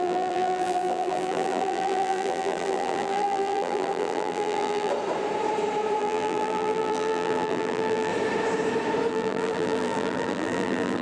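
New York City Subway R142A train pulling along the platform, its traction motors giving a steady whine that climbs slowly in pitch as the train picks up speed, over the rumble and clatter of wheels on the rails.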